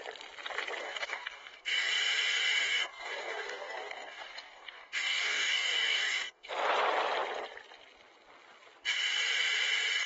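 A scuba diver breathing through a regulator: three hissing inhalations a few seconds apart, with a lower rush of exhaled bubbles after the second and third.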